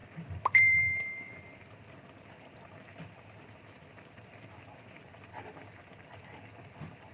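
A single bright ding about a second in, ringing and fading over about a second, over the faint steady simmer of chicken pieces boiling in a wok of liquid.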